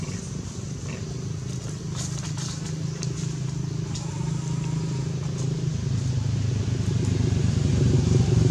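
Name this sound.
vehicle engine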